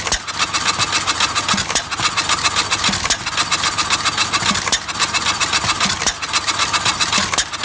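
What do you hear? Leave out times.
1925 Cooper single-cylinder stationary engine running.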